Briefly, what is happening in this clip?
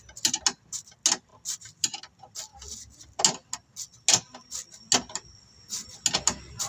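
Ratchet wrench clicking in quick, irregular runs as the bolts of a steel battery mounting bracket are tightened.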